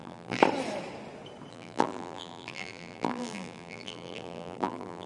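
Tennis rally on a hard court: a tennis ball struck by rackets five times, a sharp crack about every second and a half, back and forth between the two players. Short high squeaks come between the strikes.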